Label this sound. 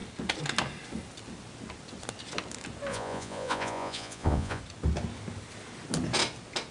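paper rustling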